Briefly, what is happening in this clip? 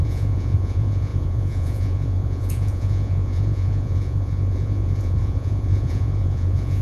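A steady low hum throughout, with a few faint, sharp snips of tailoring scissors cutting cloth.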